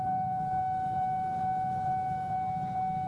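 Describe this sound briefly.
Railway level-crossing alarm sounding one continuous high tone, over a steady low rumble as a KRL Commuter Line electric train approaches.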